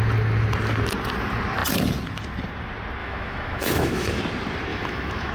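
A 5-inch canister firework shell fired from its mortar tube: a sharp bang of the lift charge about one and a half seconds in, then a second boom as the shell bursts overhead about two seconds later.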